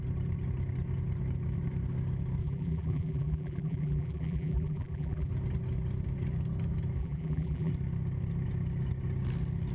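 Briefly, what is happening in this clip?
Demolition derby car's engine running loud and steady.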